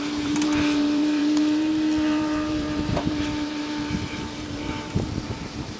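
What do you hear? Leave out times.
A passing engine drone.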